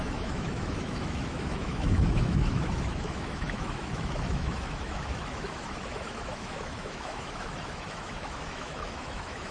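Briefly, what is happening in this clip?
Rain falling steadily with rolling thunder.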